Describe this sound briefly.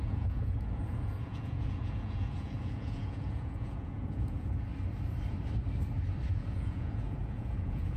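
Steady low rumble of road and engine noise inside a moving car at speed.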